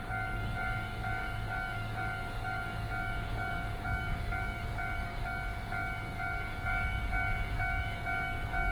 礁溪鄉大義村, Yilan County - Beside the railway crossing
Beside the railway crossing, A train traveling through, Very hot weather, Traffic Sound
Jiaoxi Township, 礁溪農會